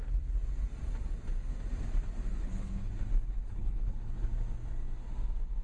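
Old Dodge truck's engine running, heard from inside the cab as a steady low rumble. A steadier engine tone comes in about two and a half seconds in and holds until near the end.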